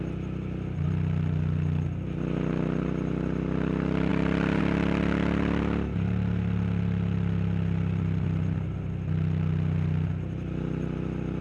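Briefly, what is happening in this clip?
Royal Enfield Interceptor 650 parallel-twin engine through a Powerage aftermarket exhaust, being ridden with the revs rising and falling many times.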